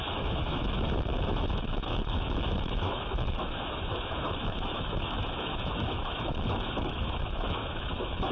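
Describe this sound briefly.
Hail and heavy rain pelting down in a dense, loud, steady patter of impacts, with wind buffeting the microphone, picked up by a security camera's built-in microphone.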